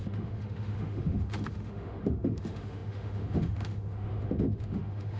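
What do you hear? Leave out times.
Coastal rowing boat under way: the oars work in a steady rhythm.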